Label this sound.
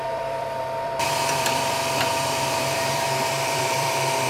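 3D printer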